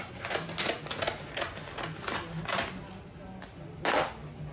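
Scissors snipping through a white racing-stripe sticker sheet, a quick run of crisp cuts, then one louder short swish about four seconds in.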